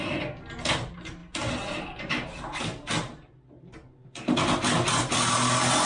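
Cordless drill running in several short bursts, then a longer steady run of about two seconds near the end.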